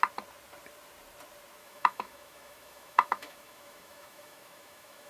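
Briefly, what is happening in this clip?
Five sharp double clicks from the push-and-turn selector knob of a Turnigy brushless motor analyzer as it is worked to set the motor's pole count, over a faint steady tone.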